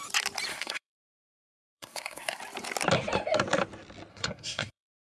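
Clicks, taps and scrapes of an allen key and gloved hands working the screws of a plastic air-filter box cover. The sounds come in two short bursts, each cut off abruptly into dead silence, with the sharpest knock about three seconds in.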